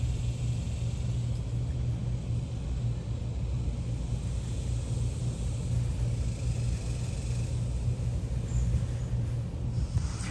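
Steady low rumble of outdoor background noise with no distinct events.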